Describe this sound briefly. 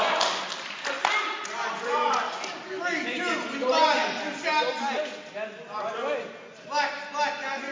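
Basketball dribbled on a hardwood gym floor, the knocks ringing in the hall, under nearly constant shouting and calling from players and spectators.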